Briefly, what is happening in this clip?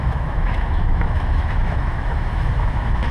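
Wind rumbling on the action camera's microphone.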